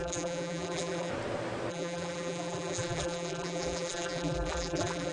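Computer mouse clicking: about eight sharp single clicks at irregular intervals, over a steady low hum.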